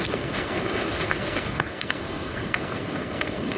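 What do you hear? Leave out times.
Plastic bags and food packaging crinkling as they are handled and rummaged through, in irregular bursts of sharp crackles.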